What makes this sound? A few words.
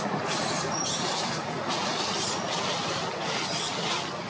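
rustling leaves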